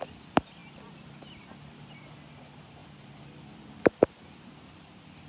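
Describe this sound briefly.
Insects chirping in a steady, fast, high pulsing rhythm over a faint low hum, broken by three sharp clicks.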